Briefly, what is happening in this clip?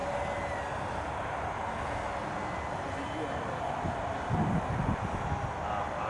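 A model autogyro flying overhead, its small motor whining steadily, the pitch rising and falling as it passes.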